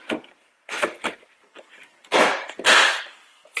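Plastic window-switch panel pressed back into a car's door trim: a few clicks, then two sharper snaps in the second half as its clips lock in.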